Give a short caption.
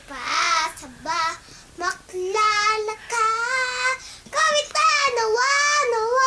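A young boy singing alone, unaccompanied, in short phrases with held, wavering notes and brief pauses between them.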